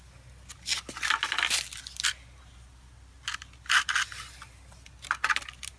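Paper booklet pages being turned and rustled in a few short bursts, the loudest about a second in.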